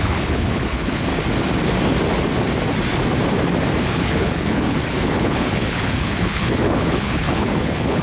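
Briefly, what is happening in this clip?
Double-stack intermodal freight cars rolling past on a bridge: a steady, loud rumble of steel wheels on rail, mixed with wind buffeting the microphone.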